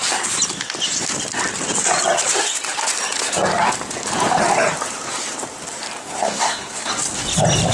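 Two dogs at play in snow: short dog vocalizations several times, over scuffling and crunching of paws in the snow.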